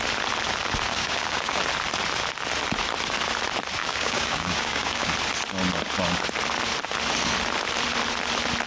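Steady rain falling in the woods, an even hiss with many individual drops ticking close by.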